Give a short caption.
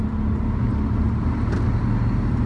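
Steady engine and tyre noise of a car driving on an expressway, heard from inside the cabin.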